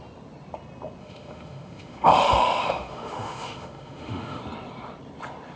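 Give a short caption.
A person eating with his mouth close to the microphone.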